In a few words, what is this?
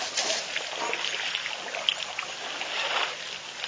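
water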